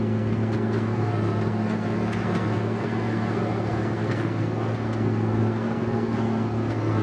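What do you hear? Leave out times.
Timberjack 450C skidder's diesel engine running steadily as the machine travels, heard from inside its cab.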